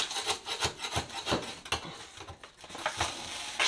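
A metal 5-in-1 scraper scraping and prying old, tough wallpaper off a kitchen wall. It comes as a run of short, irregular scrapes, with one sharper, louder scrape near the end.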